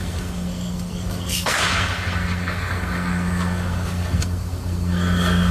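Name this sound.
noise burst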